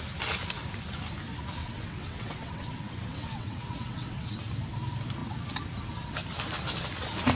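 Macaques moving over dry fallen leaves, with scattered short rustles and crackles. Behind them is a steady high insect-like buzzing that swells up about one and a half seconds in and again near the end.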